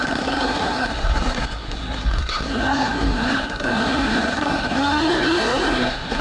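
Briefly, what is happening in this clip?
Dirt bike engine heard from on the bike, revving up and down with constant throttle changes.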